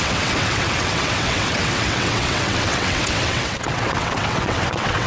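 Steady rain falling, an even hiss with scattered sharp ticks of drops striking close by, the ticks coming more often in the last second or so.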